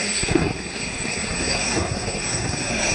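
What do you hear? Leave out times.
Drone's electric motors and propellers whining steadily in flight, the pitch sagging and rising a little as it manoeuvres.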